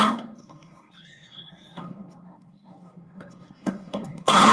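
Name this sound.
drill press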